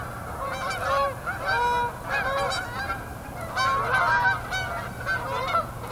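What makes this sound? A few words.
Canada goose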